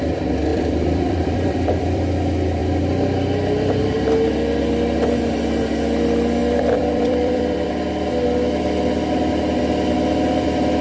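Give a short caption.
Forklift engine running under load, its pitch slowly rising and falling as it revs while the truck is driven and the lift is worked.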